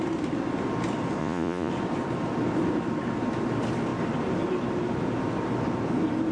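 Steady hum of a stopped Shinkansen N700 series train's on-board equipment, with a thin steady whine running through it. A few light clicks of passengers' footsteps come near the start.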